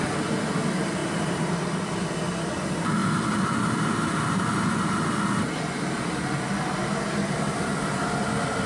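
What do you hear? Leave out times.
Steady rushing roar of a kiln firing.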